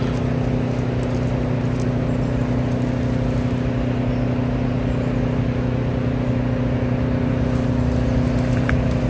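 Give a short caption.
Distant engine-driven pump running steadily across the river, a low even drone that by the sound of it is pumping out a flooded house.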